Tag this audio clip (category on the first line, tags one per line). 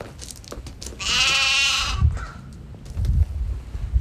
Soundscapes > Nature
farming
agriculture
countryside
pasture
country
field
land
farming-land
baby-lamb
farm
rural
agricultural
landscape